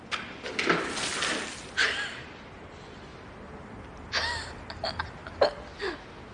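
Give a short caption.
Paint flung from a cup splashing against a wall several times, in separate splats, with a few short knocks between.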